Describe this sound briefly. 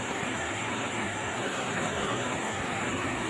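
Fast-flowing river rushing over rocks and rapids: a steady, unbroken rush of water.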